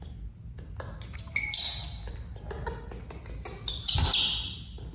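Baby monkey giving short high-pitched squeals in two bursts about two seconds apart, with light clicks and handling noise between them; a soft thump comes with the second burst.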